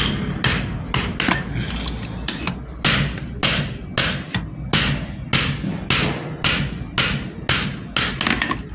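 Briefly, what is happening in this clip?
Hand hammer striking a red-hot steel axe head on a small anvil.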